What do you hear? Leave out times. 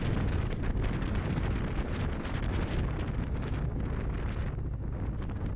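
Wind buffeting the camera microphone on a moving cruiser motorcycle, with the bike's engine running low underneath.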